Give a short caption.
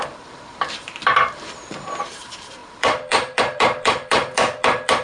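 Hand hammer riveting the ends of a steel barrel hoop on the horn of a bench vise.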